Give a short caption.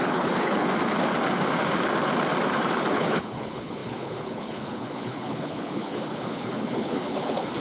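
Hornby OO-gauge model train running on layout track: the steady rumble of its wheels and motor grows louder as a long rake of goods vans rolls past.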